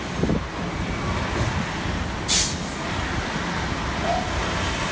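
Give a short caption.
Truck assembly-line floor noise: a steady mechanical din with three short hisses of released compressed air.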